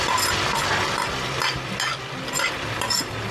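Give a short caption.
Sauce sizzling as it is poured into a hot frying pan of onions, while a metal spoon scrapes and clinks against the bowl to get the last of it out. The clinks come at irregular moments over a hiss that fades as the sauce settles.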